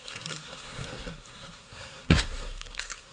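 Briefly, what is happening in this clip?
Rustling and crumpling of a fabric pouch and tote bag being handled and packed.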